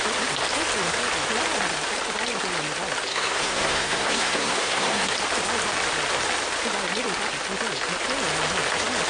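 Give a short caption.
Steady rain noise with scattered drop ticks, laid over a quieter, blurred murmur of layered spoken affirmations.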